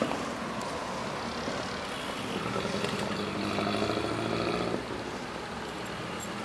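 City street traffic: cars and buses running past at an intersection, with one vehicle's engine hum standing out from about two and a half seconds in and cutting off near five seconds.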